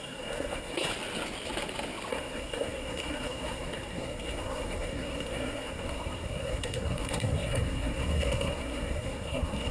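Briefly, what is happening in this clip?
Downhill mountain bike rolling down a dirt-and-gravel trail: sharp knocks and rattles from the bike over the ground.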